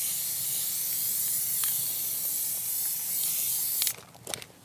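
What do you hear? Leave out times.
Aerosol spray can spraying a matte coating onto a plastic duck decoy: a few short clicks first.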